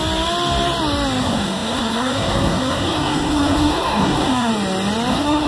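Pneumatic random-orbital sander running on compressed air against a car body panel, its orbit locked. It gives a steady air hiss with a whine that wavers up and down in pitch as the pad is pressed onto and eased off the paint.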